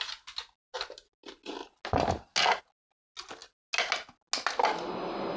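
A run of knocks and clicks, then a sharp click about four and a half seconds in, after which an electric fan starts running with a steady hum.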